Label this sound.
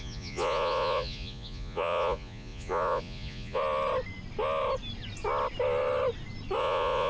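animal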